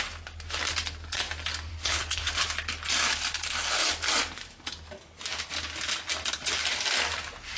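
Irregular crinkling and crunching, dense and uneven, with brief quieter gaps about five seconds in, over a steady low hum.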